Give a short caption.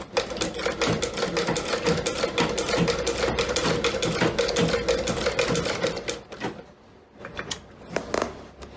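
Leather patcher sewing machine stitching through a boot's leather upper and patch.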